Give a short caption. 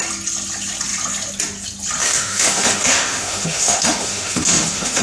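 Kitchen tap running into a stainless steel sink while dishes are washed and rinsed, with clinks and clatters of metal pots, lids and utensils and a few louder bursts of water.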